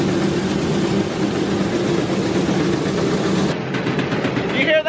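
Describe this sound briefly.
Galvanised grain conveyor at a load-out bin running empty.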